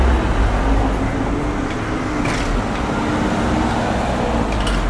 Woodward Ave, Ridgewood, NY, USA - Early Afternoon in Ridgewood, Queens
Traffic sounds on the intersection between Woodward Ave and Cornelia St. in Ridgewood, Queens.